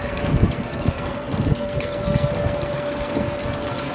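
Undecking lift's hydraulics running with a steady whine as it lowers a suspended truck on straps, with irregular low rumbles underneath.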